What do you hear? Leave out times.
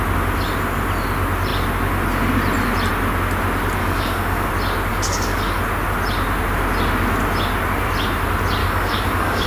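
Small birds chirping over and over, short high chirps, above a steady low rumble from a diesel passenger train pulling away into the distance.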